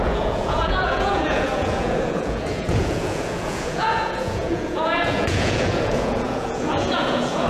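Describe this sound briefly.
Irregular thuds of boxing gloves landing and feet striking the ring canvas during an exchange of punches, mixed with shouting voices from ringside in a large hall.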